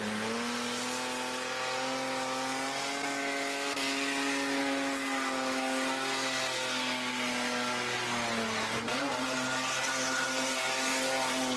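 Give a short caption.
Ford XR6 Falcon's straight-six engine held at high revs through a burnout, with the rear tyres spinning and screeching on the pad.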